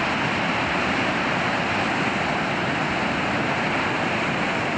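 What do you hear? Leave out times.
Swollen river in flood rushing over rock ledges in small falls and rapids.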